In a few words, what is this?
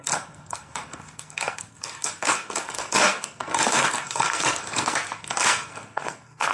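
plastic packaging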